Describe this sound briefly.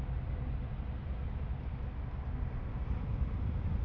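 Steady low rumble of wind buffeting the microphone.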